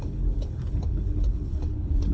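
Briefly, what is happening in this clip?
Car engine and road rumble heard from inside the cabin while driving slowly through town, a steady low drone with a faint hum.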